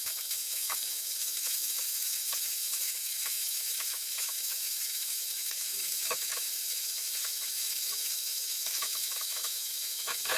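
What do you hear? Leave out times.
Chicken liver sizzling steadily in a large frying pan.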